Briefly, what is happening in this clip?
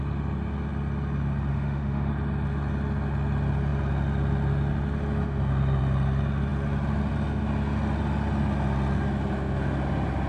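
Kubota M6040 tractor's four-cylinder diesel engine running steadily under load as it hauls a loaded trailer through mud.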